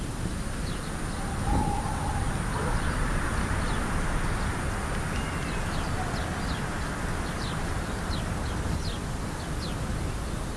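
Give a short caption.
Birds calling in trees: many short, high chirps throughout, with a few lower calls now and then, over a steady low rumble.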